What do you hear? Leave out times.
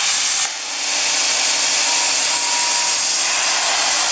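Oxy-fuel cutting torch on a CNC cutting machine, a loud steady hiss of the gas jet while cutting, broken by a few brief drops.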